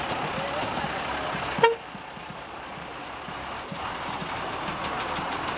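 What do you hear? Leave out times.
Heavy trucks of a slow-moving float procession running at low speed.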